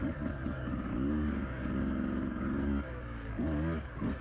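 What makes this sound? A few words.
motorcycle engine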